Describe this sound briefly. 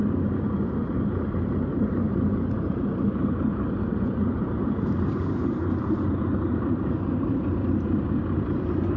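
Steady low drone of the diesel engines of a passing RORO car carrier and its tugboats, with an even low hum.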